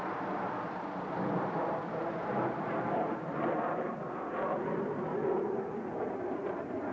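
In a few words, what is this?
airplane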